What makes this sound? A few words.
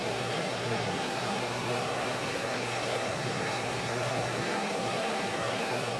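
power saw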